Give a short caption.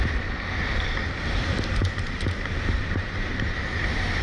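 Skis scraping and hissing over hard, icy snow on a fast downhill run, under heavy wind buffeting on the microphone.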